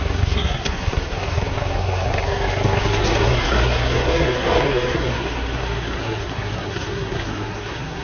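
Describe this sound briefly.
Street ambience in a narrow lane: small motorcycle engines running.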